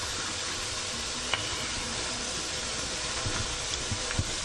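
Steady sizzling hiss of pans cooking on the stove, with a wooden spoon stirring rice in a saucepan and a few light knocks against the pan.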